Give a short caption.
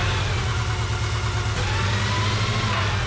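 Cat T500 forklift's propane engine idling steadily, a constant low hum, while it holds a tractor track.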